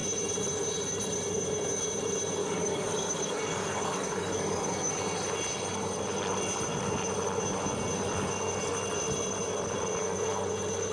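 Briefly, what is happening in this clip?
Light military helicopter taking off: turbine engine and main rotor running at full power as it lifts off and climbs away, a loud steady noise with a high whine.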